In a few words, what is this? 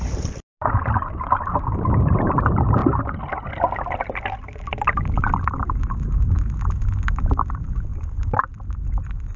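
water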